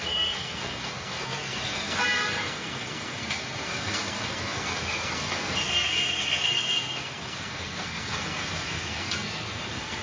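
Steady low rumble of background noise, with a few short high tones and a brief pitched toot about two seconds in.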